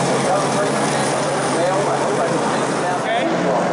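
Stock car engines running at low speed around the track, with indistinct crowd chatter close by.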